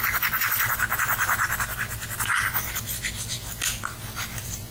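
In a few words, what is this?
pencil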